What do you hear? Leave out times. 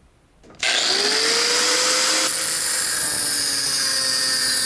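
Handheld electric power tool running in two long stretches, its motor pitch bending up and down as the speed changes.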